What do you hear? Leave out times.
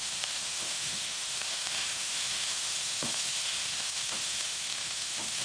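Shredded bellflower roots sizzling as they stir-fry in a frying pan, with scattered light clicks of a utensil stirring against the pan.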